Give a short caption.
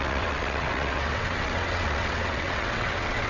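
First-generation Dodge Cummins 5.9 L inline-six diesel running steadily at idle.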